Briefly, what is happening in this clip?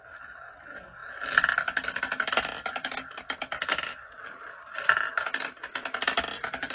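Cat's eye glass marbles rolling through a clear plastic marble run.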